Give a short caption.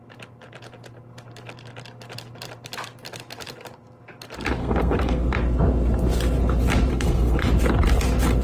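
Plastic bag crinkling and rustling as flour is scooped out of it by hand, a dense run of small crackles.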